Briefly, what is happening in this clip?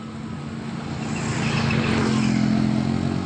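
A motor scooter passing close by on the road.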